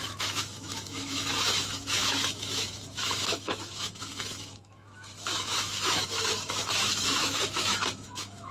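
Thin plastic bag crinkling and rustling as it is untied and pulled open by hand, with many short sharp crackles; it stops briefly about halfway through, then starts again.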